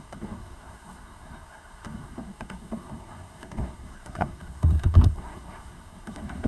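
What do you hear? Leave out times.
Computer keyboard typing in irregular bursts of key clicks with soft desk thuds.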